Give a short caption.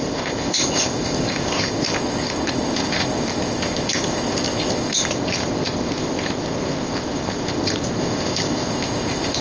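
Crispy breaded chicken nuggets being bitten and chewed: scattered sharp crunches over a steady low hum.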